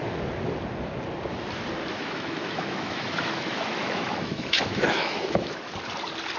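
Strong wind buffeting the microphone in a steady rumble, with a few sharp knocks a little past halfway.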